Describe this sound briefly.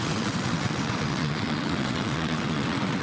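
Double-stack intermodal well cars rolling past at speed: a steady rumble of steel wheels on rail.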